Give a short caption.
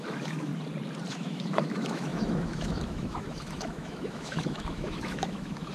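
Water splashing and trickling around a fishing kayak as it is paddled, with many small splashes and drips.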